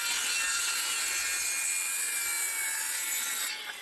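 Corded circular saw cutting across a wooden fence picket, the motor's whine held steady through the cut. About three and a half seconds in the cut ends and the blade winds down with a falling whine.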